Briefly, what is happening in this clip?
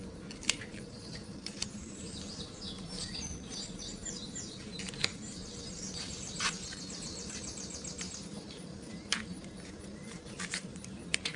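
Fingers handling and pressing together the pieces of a cardboard 3D-puzzle train engine: scattered small clicks and taps over soft rustling.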